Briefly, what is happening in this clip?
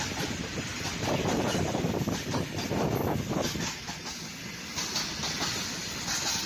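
Diesel-hauled freight train passing close by.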